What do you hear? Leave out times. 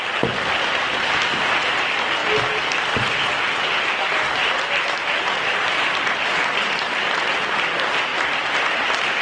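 Audience applauding, a steady sustained clapping.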